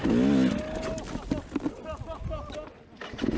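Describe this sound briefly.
Two-stroke 250 cc enduro motorcycle engine (2017 Husqvarna TE 250) revving up and down repeatedly under load on a steep, rough dirt climb, its pitch rising and falling with the throttle.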